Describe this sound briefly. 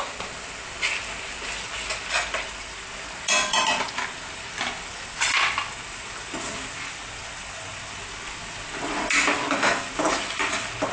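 A spatula scraping and knocking against a bowl and a nonstick kadhai while onion-tomato masala paste is stirred, with a faint sizzle of the paste frying in oil.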